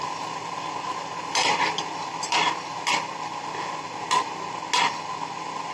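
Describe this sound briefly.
Metal ladle stirring thick wheat rava kichadi in a pan, with about seven short knocks of the ladle against the pan at uneven intervals over a faint steady hum.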